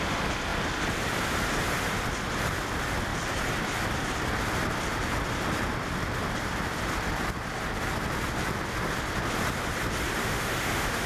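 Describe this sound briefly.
Steady wind rush on the microphone of a camera mounted on a 2005 Honda VFR800 riding at road speed, with the motorcycle's engine and tyre noise beneath it.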